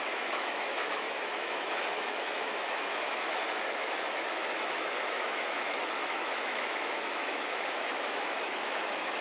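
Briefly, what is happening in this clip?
Freight train of covered wagons and tank wagons passing, its wheels running steadily on the rails.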